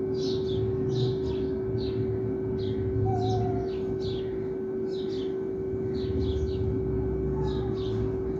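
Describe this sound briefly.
Small birds chirping, a rapid, continuous run of short, high chirps, over a steady hum.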